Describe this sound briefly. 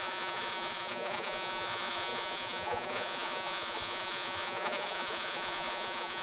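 Bench grinder running with a metal lathe drive pulley pressed against its spinning wheel, a steady scraping hiss over the motor's hum.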